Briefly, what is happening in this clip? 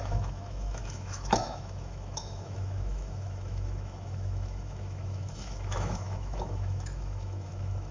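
Chicken feet cooking in a thick sauce in a stainless steel pot, stirred with a spatula: a steady hiss from the cooking sauce under repeated light knocks and scrapes of the utensil against the pot.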